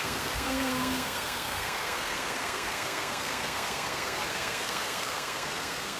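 Steady splashing of fountain jets falling into a pond.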